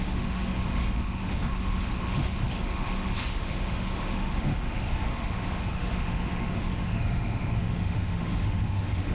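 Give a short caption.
Running sound inside a JR West 103 series electric train's motor car (MoHa 103): a steady hum from the DC traction motors and gears, holding one pitch, over the rumble of wheels on the rails.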